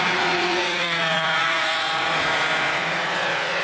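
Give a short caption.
Several control-line model biplane engines (Bi-Slobs) buzzing together as the planes circle the pilots. Their pitches rise and fall and weave across one another as each plane passes.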